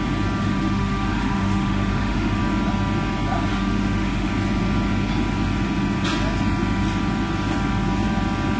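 Commercial kitchen exhaust hood and ventilation fans running, a steady mechanical drone with several fixed humming tones. A faint knock of utensils about six and a half seconds in.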